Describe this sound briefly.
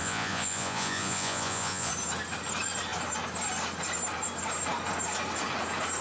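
Dump truck's diesel engine running steadily while it tips a load of crushed rock, the rock sliding and pouring off the raised bed.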